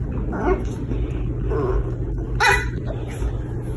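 A dog gives one short, sharp bark about two-thirds of the way through, after a couple of softer, quieter vocal sounds during play.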